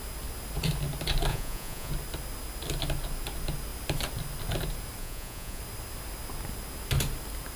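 Typing on a computer keyboard: a few scattered, irregular keystrokes with pauses between them, the last one about six and a half seconds in.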